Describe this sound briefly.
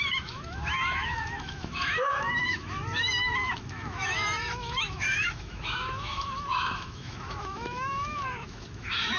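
Newborn Doberman-cross puppies crying: many short, high, squeaky mewing squeals that rise and fall in pitch and follow one another closely.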